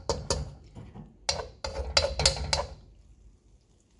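Metal slotted spatula scraping and knocking against a cast iron wok as cubes of tofu in sauce are stirred: a run of short clicks and scrapes that stops about three seconds in, with one more brief click near the end.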